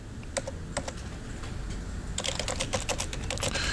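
Typing on a computer keyboard: two separate keystrokes in the first second, then a quick run of keystrokes in the second half.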